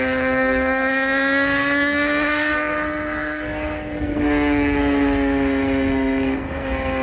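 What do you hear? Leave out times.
BMW S1000RR inline-four engine running at steady high revs while cruising, its pitch drifting up and down with the throttle and dipping briefly a few times, over wind and road rush.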